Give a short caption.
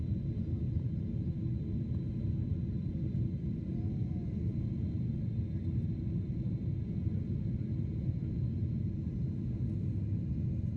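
Steady low rumble of an airliner's engines and rushing air heard inside the passenger cabin in flight, with a few faint steady high tones over it.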